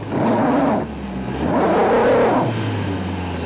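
Stuck car's engine running, revved in two loud surges about a second long while the front wheel spins in loose snow and digs itself in deeper.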